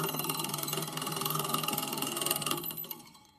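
Electric bell fitted inside an antique reliquary trophy, its electromagnet coils driving the striker against the bell dome in a fast, continuous ring. It stops about two and a half seconds in and the ring dies away.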